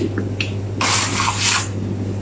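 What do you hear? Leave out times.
Plastic dough scraper scraping crumbly pistachio dough across the worktop and into a metal baking tray: a series of short scrapes.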